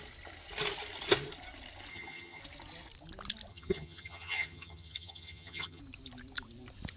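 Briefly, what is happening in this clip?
Water splashing and sloshing in a metal bowl as pieces of snakehead fish are rubbed and washed by hand.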